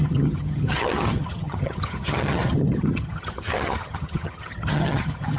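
Muddy water being bailed out of a shallow pool with a handheld bucket: a splash of scooped and flung water about once every second and a bit, some five times.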